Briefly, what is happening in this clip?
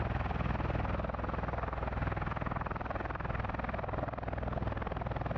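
Bell Boeing V-22 Osprey tiltrotor running, its Rolls-Royce T406 turboshaft engines and proprotors giving a steady rushing noise over a low, even hum that holds constant in pitch and loudness.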